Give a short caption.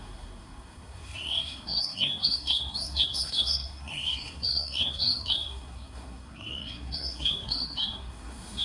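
White-rumped shama singing.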